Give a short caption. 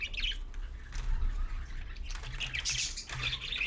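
Budgerigar chirping and chattering in short bursts on and off, with a couple of soft knocks.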